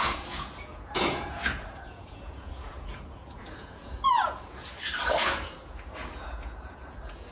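A baby macaque gives one short squeal that falls steeply in pitch about two-thirds of the way through, among several brief hissing, rustling bursts.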